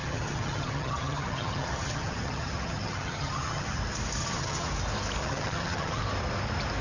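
Outdoor ambience: a steady low rumble, with a short faint call repeating about every one and a half seconds and a thin high whine through the middle.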